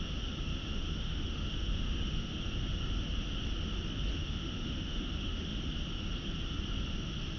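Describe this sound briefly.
Night chorus of frogs from nearby rice paddies, a steady high-pitched din over a low background rumble.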